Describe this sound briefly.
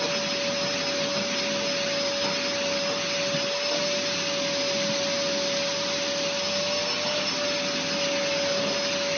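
Vacuum cleaner running with a steady whine, its hose nozzle held against a long-haired cat's fur.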